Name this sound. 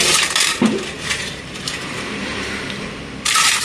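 metal parts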